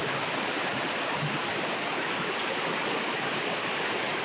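Steady rushing of a shallow, muddy river flowing over stones and gravel.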